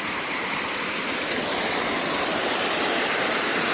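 Muddy floodwater rushing steadily through a road culvert where the earth fill has washed out.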